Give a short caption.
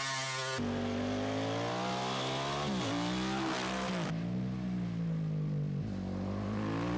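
Racing motorcycles at full throttle, heard from the roadside one after another in quick succession. Each engine note climbs in pitch through a gear and drops at the upshift, starting with a BMW 1000 superbike.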